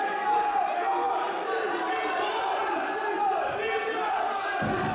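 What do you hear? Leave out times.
Kickboxing crowd shouting and calling out continuously, many voices overlapping, with a few sharp knocks among them.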